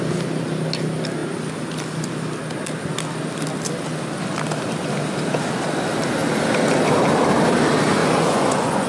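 Steady outdoor background noise, a low rumble and hiss like distant road traffic, swelling about six and a half to seven and a half seconds in, with a few faint sharp clicks.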